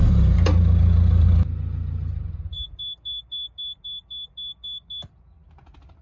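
Narrowboat's Beta Marine diesel engine running, then shut off about one and a half seconds in and dying away. The engine panel's alarm then beeps rapidly, about four times a second, for a couple of seconds, and stops with a click as the ignition key is turned off.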